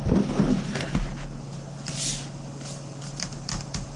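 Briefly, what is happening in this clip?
A small white cardboard product box being set on a wooden table and handled: scattered light taps, scrapes and fingers rubbing on the cardboard, over a faint steady low hum.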